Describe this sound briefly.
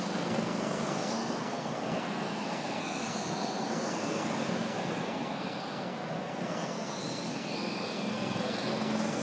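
Go-karts lapping a track: engines running steadily, with repeated high-pitched tyre squeals as they corner on the smooth concrete.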